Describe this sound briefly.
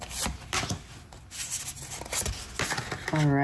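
A tarot deck being shuffled by hand, a quick, irregular run of card flicks and taps, with cards dealt down onto a wooden table.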